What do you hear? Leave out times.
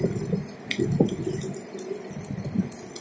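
Rattling rumble of small wheels rolling over fresh asphalt, with irregular light knocks and clinks.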